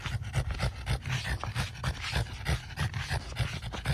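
A dog panting in quick, uneven breaths, several a second.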